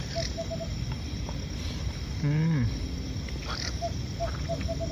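Night forest chorus: a frog calling in short quick runs of repeated notes, over a steady high insect trill. About two and a half seconds in, a brief low hum-like sound is the loudest thing.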